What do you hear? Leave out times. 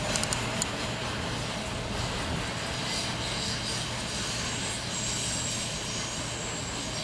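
Intermodal freight train's container well cars rolling past close by, steel wheels rumbling and clacking on the rails with high-pitched wheel squeal.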